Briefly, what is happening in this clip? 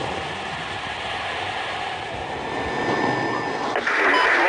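A steady hum of background noise.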